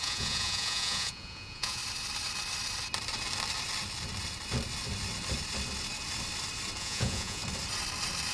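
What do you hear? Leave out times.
Flux-core MIG welder arcing.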